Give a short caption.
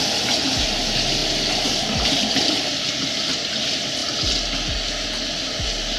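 Kitchen faucet running steadily, its stream splashing into the sink and over wet dreadlocks as they are rinsed through by hand.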